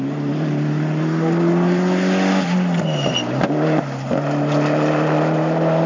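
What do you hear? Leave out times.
Rally car engine running hard at high revs, its pitch climbing slowly.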